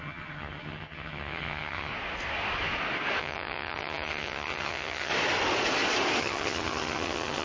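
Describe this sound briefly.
Airbus A330-900neo's Rolls-Royce Trent 7000 jet engines at approach power as the airliner passes low overhead on final approach.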